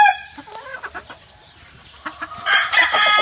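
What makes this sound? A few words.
rooster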